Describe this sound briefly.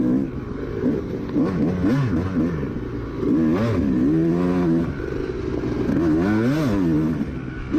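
Off-road dirt bike engine revving up and falling back over and over as the throttle is opened and closed, with knocks and clatter from the bike over rough ground.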